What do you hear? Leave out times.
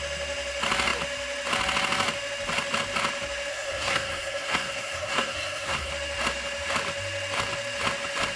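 Nerf Rapidstrike's flywheel motors spinning with a steady whine while the motorized pusher clacks through a string of short bursts and single shots, testing a dead-center pusher circuit.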